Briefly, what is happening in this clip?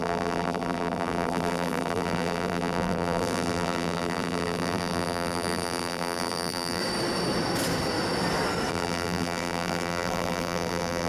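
Amtrak Pacific Surfliner bilevel passenger cars rolling past at close range, wheels squealing in several thin, steady high tones.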